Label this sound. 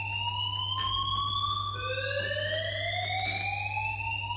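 fire alarm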